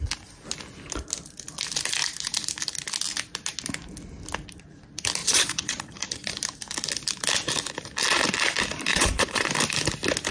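Trading card pack wrapper being torn open and crinkled by hand, in two spells of crackling, the second longer and louder.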